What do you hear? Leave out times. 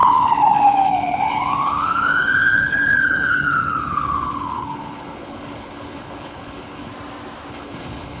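Fire engine responding to a call: its engine rumbles as it pulls out.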